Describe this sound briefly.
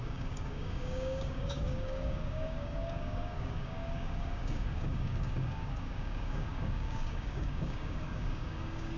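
Cabin sound of a JR Shikoku 8600-series electric train under way: a steady low rumble with scattered rail clicks, and the traction motors' whine rising slowly in pitch through several tones as the train gathers speed.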